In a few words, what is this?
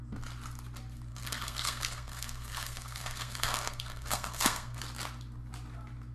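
card pack wrapper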